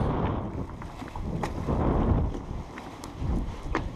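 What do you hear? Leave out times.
Wind buffeting the camera's microphone in gusts.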